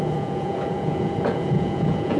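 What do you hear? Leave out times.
Electric multiple unit heard from the driver's cab, running along the track with a steady rumble and scattered clicks and knocks as the wheels cross junction pointwork.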